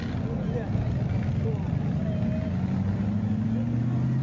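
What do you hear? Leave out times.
A car engine revving up as the car accelerates past.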